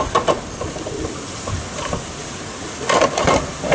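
Plastic entrance cover of an Apimaye Thermo Hive being handled and pushed onto the moulded plastic hive entrance: a few light clicks and knocks of plastic on plastic at the start, a quiet stretch, then another cluster of knocks about three seconds in.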